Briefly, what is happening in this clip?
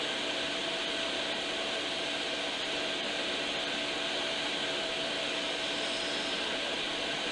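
12 V diesel air heater running.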